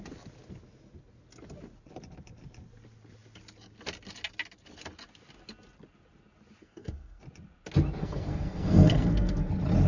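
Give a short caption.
Keys jangling.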